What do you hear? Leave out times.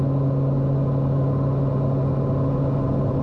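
LET L-410 twin turboprop engines and propellers droning steadily, heard from the cockpit as a loud, even hum over rushing noise.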